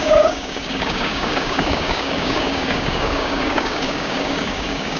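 Mountain bike riding fast down a dry dirt-and-gravel trail: tyres rolling and crunching over the surface and the bike rattling over bumps, with wind on the microphone. A brief squeal about half a second in.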